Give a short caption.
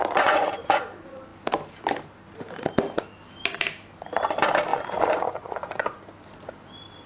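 Kitchen handling noises as raw food is packed for storage.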